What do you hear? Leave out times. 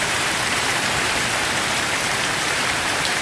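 Heavy rain falling steadily on wet pavement, lawns and trees.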